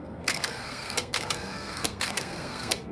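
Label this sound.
camera shutter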